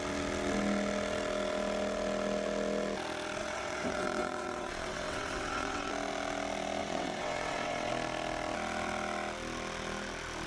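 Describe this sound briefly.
Electric jigsaw cutting a thin plywood panel.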